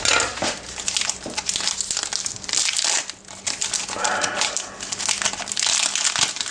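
Foil-lined plastic wrapper of a wafer bar being pulled open and crinkled by hand: a dense run of irregular crackles.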